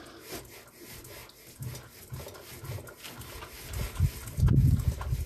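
Low, close-up rumbling breaths or grunts and rubbing against the microphone as a man leans in and strains to bend a thick replica belt, starting about three and a half seconds in and loudest shortly after.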